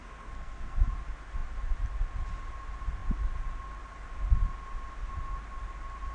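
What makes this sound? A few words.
handling noise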